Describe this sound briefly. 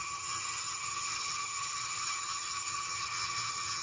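Electric blender running steadily at speed, its blades beating raw eggs in the glass jug into a froth.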